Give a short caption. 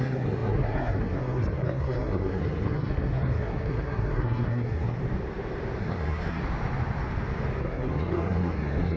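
Steady rumble of road traffic and wind heard from high above a busy road.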